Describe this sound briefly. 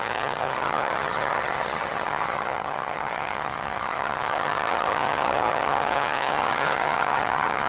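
Highway traffic passing at night.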